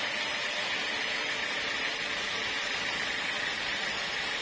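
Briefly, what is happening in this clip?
Band sawmill running, its blade cutting lengthwise through a large log: a steady mechanical hiss with a high whine.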